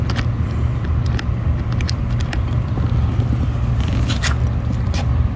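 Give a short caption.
Sharp clicks and light knocks from a motorcycle saddlebag's plastic mounting plate and latch as the bag is handled and lifted off its side carrier, about nine in all, over a steady low rumble.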